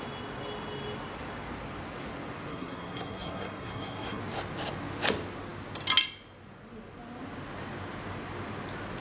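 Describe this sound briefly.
A durian being cut open and handled on a wooden table: a steady background hiss with a few sharp knocks.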